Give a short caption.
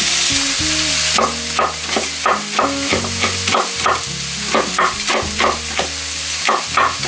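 Sliced onions sizzling in a hot oiled pan as they are stirred with a spatula. In between, a knife chops red chili peppers on a wooden cutting board in a quick, regular run of strokes, with a few more cuts later.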